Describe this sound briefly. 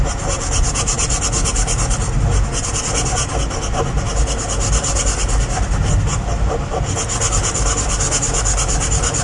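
Sharpie permanent marker rubbing and scratching across a paper colouring page as small areas are filled in, coming and going in spells.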